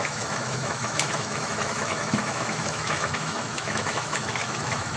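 A pot of macaroni soup simmering while a wooden spoon stirs it, the liquid sloshing steadily, with a few faint knocks of the spoon against the aluminium pot.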